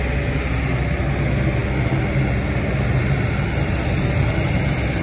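Hydraulic excavator's diesel engine running steadily and loud while it swings a bucket of sand.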